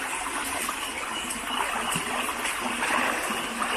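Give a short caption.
Shallow forest stream running and trickling steadily.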